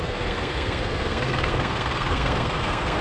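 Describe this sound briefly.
Go-kart engine running at speed on track, with loud wind and road rush on the on-board camera's microphone and a faint engine pitch that comes and goes.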